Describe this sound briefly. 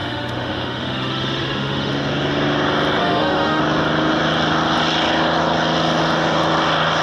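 North American P-51D Mustang's V-12 Merlin engine on its takeoff run and climb-out.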